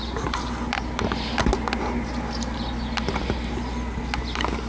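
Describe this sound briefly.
A scatter of irregular sharp clicks and small knocks.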